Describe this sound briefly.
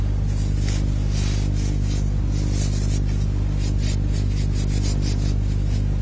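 A steady low hum with many evenly spaced overtones starts abruptly and runs on unchanged, with faint scattered crackles above it.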